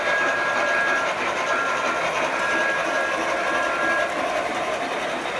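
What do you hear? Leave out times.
Sound-equipped large-scale model steam locomotive's whistle sounding through its onboard speaker.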